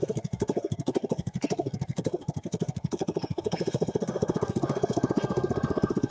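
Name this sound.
boat engine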